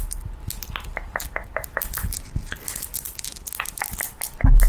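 Fingertips scratching and rubbing a foam microphone windscreen close up: a dense run of crackly scratches, with a low thump near the end.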